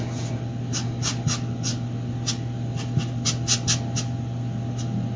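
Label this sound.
marker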